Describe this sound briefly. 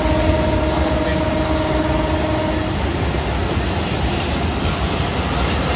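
Coaches of a departing passenger train rolling past with a steady low rumble and some wheel clatter.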